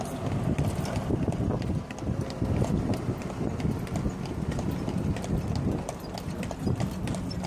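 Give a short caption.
Horse's hooves clip-clopping steadily on a paved road as a horse-drawn carriage moves along.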